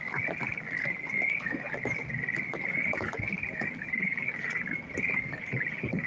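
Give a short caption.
A steady chorus of animal calls.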